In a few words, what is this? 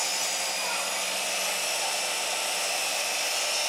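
miter saw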